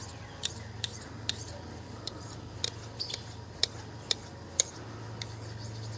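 Knife blade drawn along a hand-held sharpening rod in short, light scraping strokes, about two a second, stopping near the end.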